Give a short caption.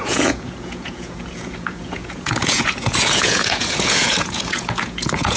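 A metal spoon stirring and scraping wet rice and beans inside a foil-lined rehydrated-meal pouch, with the pouch crinkling.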